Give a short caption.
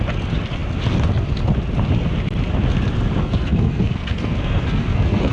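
Wind buffeting a riding cyclist's camera microphone, a loud, uneven low rumble, with tyre noise from the trail and scattered small clicks.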